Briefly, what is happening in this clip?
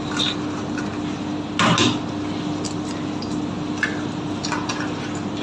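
Eggs cracked one after another against the rim of a stainless-steel mixing bowl.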